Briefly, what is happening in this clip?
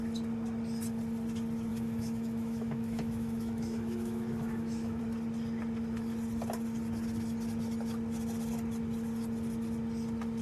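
Gloved hand rubbing a pad over a wooden cabinet's frame and panels, working finish into the wood with soft scrubbing strokes and small scratchy clicks.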